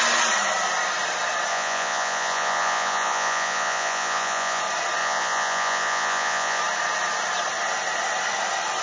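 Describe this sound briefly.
Handheld hair dryer running steadily, blowing air.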